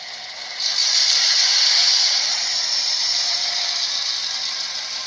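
ESU sound decoder in an HO-scale SD9 model playing a loud air-release hiss through its small speaker, starting about half a second in and slowly fading, over a steady background sound.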